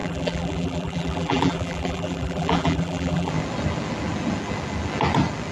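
Computer mouse clicking three times, each click a quick press-and-release double tick, over steady background noise.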